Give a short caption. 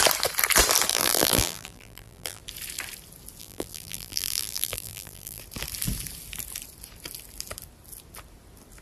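Soft yellow foam clay stretched and torn apart by hand, giving crackling tearing sounds.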